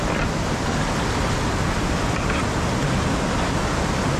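Whitewater rapids on a steep boulder creek rushing steadily.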